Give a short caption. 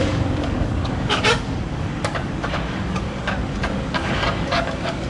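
Steady low rumble of traffic.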